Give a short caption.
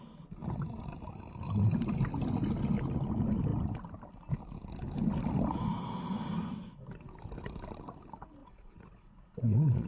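Muffled underwater water noise picked up by a camera in its housing.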